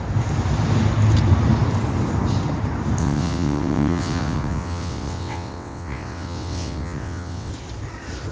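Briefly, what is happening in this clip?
Handling sounds from lighting a small fire in a Kelly Kettle's base pan.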